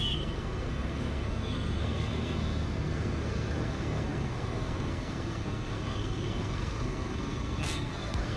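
Steady engine, wind and road noise of a two-wheeler riding through city traffic, with a few short high-pitched horn beeps from other vehicles and a couple of sharp knocks near the end.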